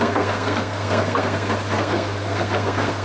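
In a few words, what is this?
washing machine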